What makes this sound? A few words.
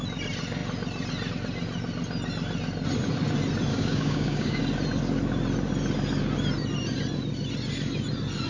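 boat engine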